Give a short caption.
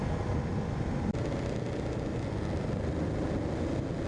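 Kawasaki KLR650's single-cylinder four-stroke engine running at a steady pace while riding, with wind and road noise on the microphone.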